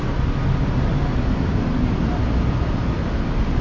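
Steady low rumbling background noise, with faint distant voices underneath.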